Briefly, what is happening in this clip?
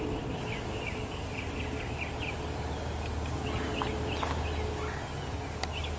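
Birds chirping and calling throughout, many short high notes in quick runs, over a steady hum. Two single sharp ticks stand out along the way.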